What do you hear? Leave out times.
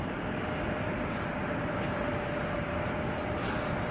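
Jet airliner noise across an airport ramp.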